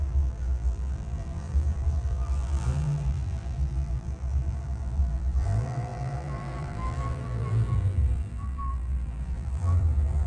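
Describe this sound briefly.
Engines of classic muscle cars rumbling as they roll slowly past. The sound swells several times.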